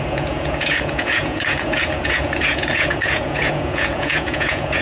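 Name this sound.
spice grinder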